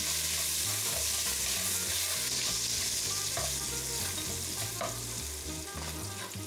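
Bayonne ham fat trimmings sizzling as they fry in hot oil in an enamelled cast-iron casserole, being stirred, with a couple of short clicks about three and a half and four and a half seconds in. The sizzle is loudest at first and eases off gradually.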